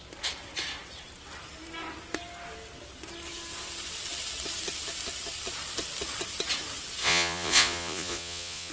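Food frying in a hot iron karahi as shredded vegetable is tipped in from a plastic colander. The sizzling hiss thickens about three and a half seconds in, with a couple of louder bursts of sound just before eight seconds.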